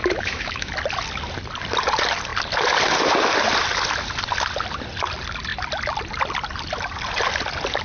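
Water gushing and splashing out through the mesh of a fishing keepnet as it is lifted from shallow river water, loudest for about a second around three seconds in, with drips and small splashes throughout and a single sharp knock about five seconds in.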